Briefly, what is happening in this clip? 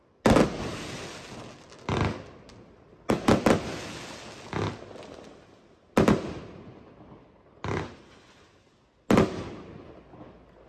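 I-Legal 'Proud Mary' 134-shot consumer fireworks cake firing.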